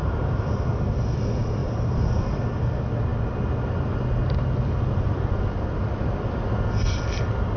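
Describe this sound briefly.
Spinning reel being cranked to retrieve line, its gears whirring and clicking over a steady low rumble.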